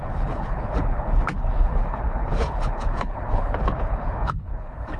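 Plastic trim-removal tool working at a truck's centre-console trim panel: scattered light clicks and scrapes of plastic on plastic, with one sharper click near the end, over a steady low rumble.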